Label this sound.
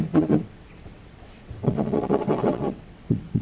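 cat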